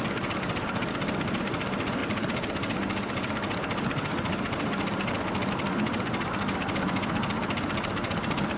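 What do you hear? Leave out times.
Steady, even running noise of a 7.5-inch gauge ride-on miniature train moving along its track, with no breaks or distinct events.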